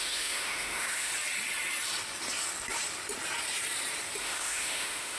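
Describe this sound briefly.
Long metal spatula stirring taro greens frying in oil in a metal kadai: a steady sizzle, with several sharp clicks and scrapes of the spatula against the pan.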